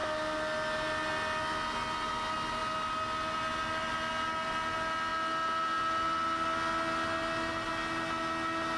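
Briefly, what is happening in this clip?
STC2000 touring car's racing engine heard from inside the cockpit, held at high revs with its pitch climbing slowly along a straight.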